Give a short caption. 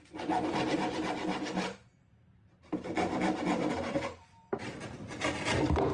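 Plywood being worked with a hand tool.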